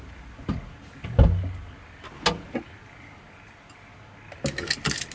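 Ceramic lid set onto a small clay donabe rice pot, clinking several times near the end. Before it come a dull thump and a few light knocks of things being handled on a wooden table.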